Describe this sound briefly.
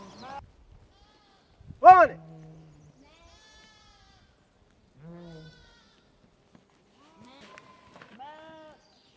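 Sheep bleating.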